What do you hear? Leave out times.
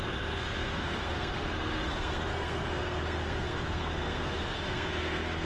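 Honda Super Cub C125's single-cylinder four-stroke engine and exhaust running while riding, over steady wind and road noise.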